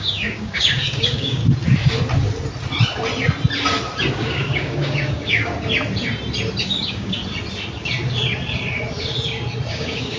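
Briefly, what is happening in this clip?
Birds chirping, many short calls that go on throughout, faint.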